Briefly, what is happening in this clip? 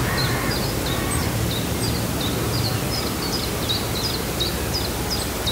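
A small songbird singing.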